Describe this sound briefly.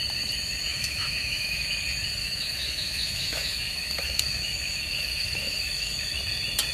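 Night insects in a forest chorus, a steady high-pitched buzz with pulsing trills layered over it, along with a few faint clicks.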